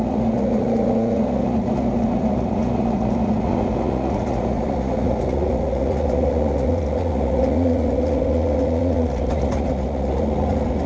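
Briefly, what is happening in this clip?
Vauxhall Firenza racing saloon's engine heard from inside the cabin, running at low, even revs while the car is driven slowly.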